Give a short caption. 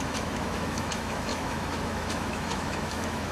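Close-miked eating: many small wet mouth clicks from chewing, with light utensil taps, over a steady low hum.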